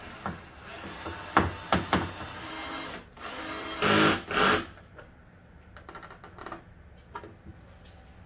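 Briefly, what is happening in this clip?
Cordless drill driving screws.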